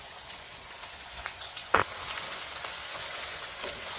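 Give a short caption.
Chopped onion sizzling as it fries in hot oil with cumin seeds in a kadhai, stirred with a wooden spatula; a steady crackling hiss that grows a little.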